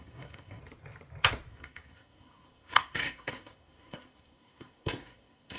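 Hand-cranked Stampin' Up! die-cutting machine pressing a plate-and-die sandwich through its rollers. A low rumbling grind lasts about three seconds, with a sharp knock near its end. Scattered sharp clicks and knocks follow.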